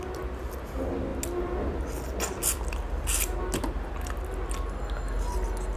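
Wet chewing, lip-smacking and squishing as rice and fish curry are mixed and eaten by hand, with scattered short clicks and one sharp smack near the end, over a steady low hum.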